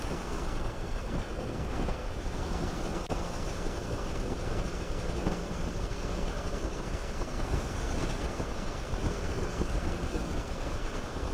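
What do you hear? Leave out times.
BMW F800's parallel-twin engine running at a steady highway cruise, under a heavy rush of wind noise.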